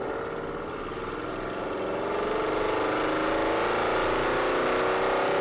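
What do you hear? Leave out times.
V8-swapped Ford Ranger engine heard from inside the cab: it runs quietly at low speed with two short blips.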